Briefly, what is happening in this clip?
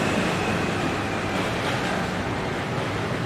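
Road traffic.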